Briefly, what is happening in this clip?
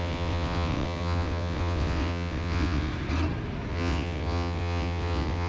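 A heavy vehicle engine running loudly and steadily, deep and pulsing, with no let-up.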